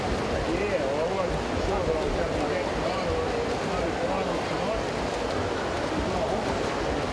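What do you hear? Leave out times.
Indoor pool-hall ambience: steady splashing and churning water from freestyle swimmers racing, under a low murmur of spectators' voices.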